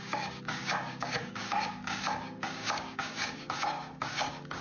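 Chef's knife slicing a leek into thin rings on a wooden cutting board: a steady run of crisp chopping strokes, roughly four a second, each one the blade cutting through and knocking the board.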